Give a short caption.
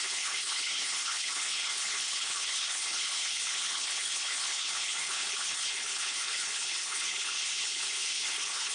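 A180 corn-cracking mill, driven by a 2.2 kW electric motor, running steadily under load while its grinding plates crack corn kernels: an even, continuous grinding noise with a faint steady whine.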